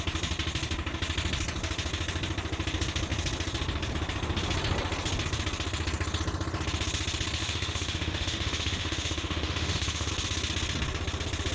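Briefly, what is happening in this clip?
Miniature steam traction engine running steadily as it drives along the road.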